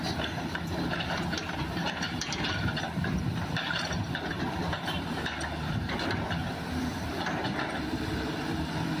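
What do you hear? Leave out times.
Diesel engines of hydraulic excavators and loaded dump trucks running steadily, the nearest a Kobelco excavator working close by, with scattered knocks.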